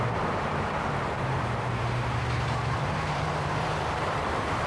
St. Mary's Hill - Whistle heard from St. Mary's hill
The whistle was recorded at 17:00 from the top of St. Mary's hill Owen Sound, Ontario. This is at a distance of apx. 2 km from the whistle itself.